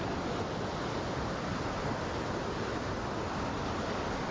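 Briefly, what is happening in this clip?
Loud, steady rushing of a fast stream running through white-water rapids.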